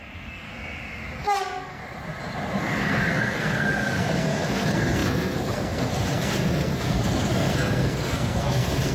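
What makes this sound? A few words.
freight train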